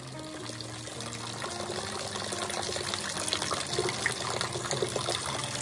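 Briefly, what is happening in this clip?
Heavy rain falling.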